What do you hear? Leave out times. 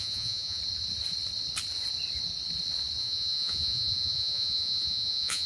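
Steady, high-pitched chorus of crickets at dusk.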